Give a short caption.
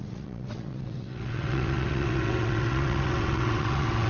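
Engine running steadily.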